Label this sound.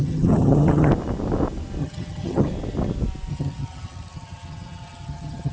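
RC airplane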